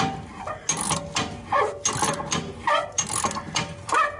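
Ratchet wrench clicking in short, irregular strokes, about two a second, as it works on the 19 mm bolt holding the riding mower's front deck hanger arm.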